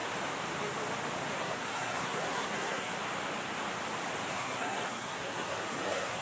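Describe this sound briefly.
Steady rushing noise of wind and surf on an open shore, with faint voices in the background.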